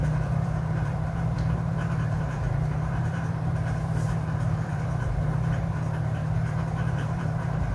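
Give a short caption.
Lawn mower engine running steadily, a low continuous drone.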